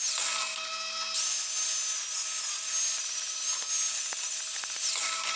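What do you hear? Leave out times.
A power grinder runs on a cast metal coin, with rough grinding that comes and goes over a steady motor tone.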